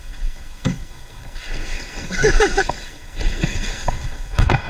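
A hooked musky thrashing and splashing at the water's surface close to the bank, in irregular bursts, with two sharp knocks close together near the end.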